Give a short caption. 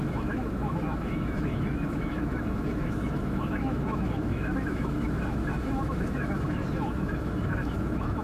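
Steady engine and tyre rumble of a car driving on an asphalt road, heard from inside the cabin, at an even level throughout.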